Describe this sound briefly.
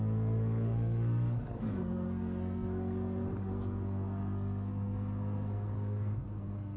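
Engine and aftermarket downpipe-and-exhaust note of a 9th-generation Honda Civic Si's 2.4-litre K24 four-cylinder, heard from inside the cabin while it is driven hard.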